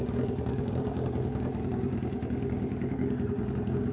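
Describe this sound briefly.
Honda CBX 750F's air-cooled inline-four engine idling steadily through a straight pipe with no muffler.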